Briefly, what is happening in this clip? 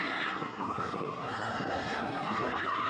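Riders on the Expedition Everest roller coaster screaming and shrieking in rising and falling pitches over the steady rush and rumble of the moving coaster train.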